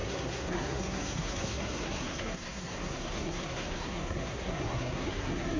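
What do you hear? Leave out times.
Norfolk Southern train of Triple Crown RoadRailer trailers passing close by, its wheels rolling on the rails in a steady, loud, continuous rumble.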